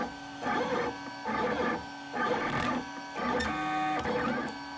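FDM 3D printer printing, its stepper motors whirring in short repeated moves of the print head and bed, about one or two a second. There is a longer move with several steady, stepped tones just after the midpoint.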